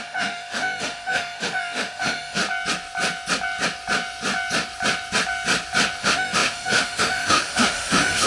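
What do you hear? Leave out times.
A level-crossing warning bell ringing in a steady, rapid ding.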